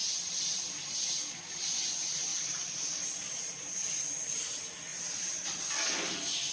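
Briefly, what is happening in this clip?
Pressure cooker venting.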